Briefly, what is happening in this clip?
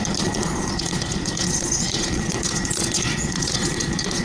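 Falling snow pattering faintly: many small, irregular ticks.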